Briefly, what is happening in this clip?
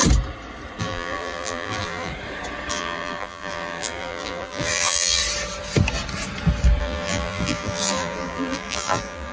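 Knocks and bumps from someone moving about inside a small camper van.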